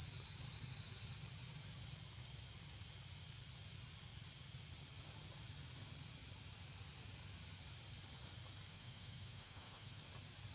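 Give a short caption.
Steady, high-pitched drone of insects, unchanging in level and pitch.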